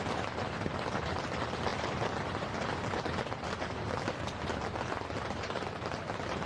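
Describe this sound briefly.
Heavy rain falling steadily on the tent, a dense, even crackle of countless drops without a break.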